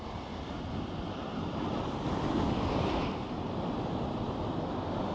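Ocean surf breaking and washing up a sandy beach, a steady rushing that swells toward the middle, with wind buffeting the microphone.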